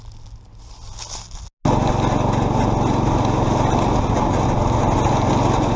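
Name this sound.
lawn mower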